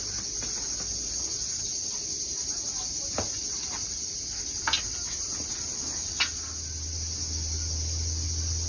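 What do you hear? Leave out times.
Insects, crickets by the sound of it, chirring in a steady high-pitched drone.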